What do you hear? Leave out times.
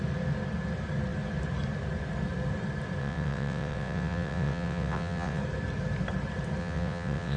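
Bread rolls deep-frying in hot oil on a low flame: scattered small pops and crackles from the oil over a steady low hum.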